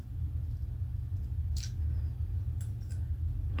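A few faint clicks of a removed brass T&P relief valve being handled and turned over in the fingers, over a low steady rumble.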